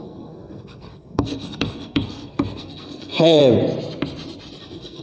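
Chalk writing on a chalkboard: scratchy strokes with several sharp taps as the chalk strikes the board.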